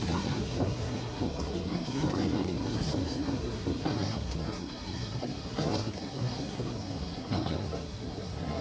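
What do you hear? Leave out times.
JR East 115 series electric train running, heard from inside its front cab, with clickety-clack knocks from the rails and a rustling scrape as overgrown grass on the right side brushes against the car.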